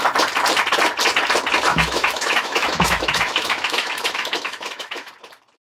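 Audience applauding: many hands clapping at once, dying away and cutting off near the end.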